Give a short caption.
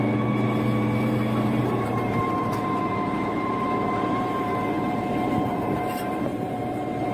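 International 3588 2+2 tractor's six-cylinder diesel running steadily under load while pulling a disc through corn stalks, with a steady whine over the engine.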